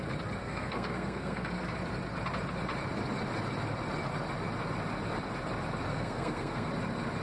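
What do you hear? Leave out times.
Panzer 38(t) tank's engine running steadily, heard from on board the tank.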